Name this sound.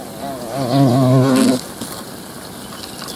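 hornet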